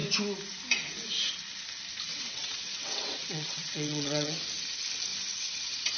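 Paneer cubes sizzling as they fry on a flat iron tawa, a steady hiss, with a slotted steel spoon clicking against the pan about half a second in and again near the end.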